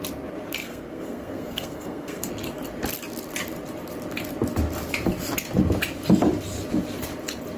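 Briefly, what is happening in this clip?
Close-up eating sounds: a person chewing and biting food with wet, squishy mouth noises and many small clicks and smacks. Now and then chopsticks tap on plastic food trays.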